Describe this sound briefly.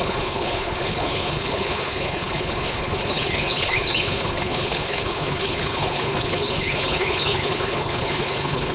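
Small boat outboard motor running steadily.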